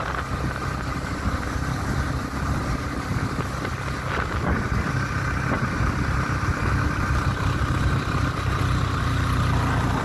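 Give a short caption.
Motor vehicle engine running steadily while driving along a road.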